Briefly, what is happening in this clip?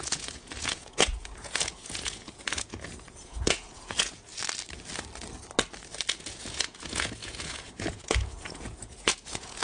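Hands crushing and crumbling blocks of plain gym chalk: a dense run of sharp crunches and crackles.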